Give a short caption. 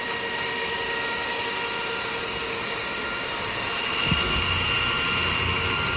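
Ecovacs Deebot M80 Pro robot vacuum running on a hard floor: a steady motor whine of several high tones over a light hiss.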